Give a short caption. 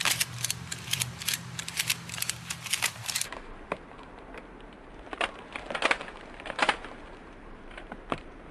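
Hands-on assembly of a portable garage's metal frame and cover: a string of irregular clicks and knocks.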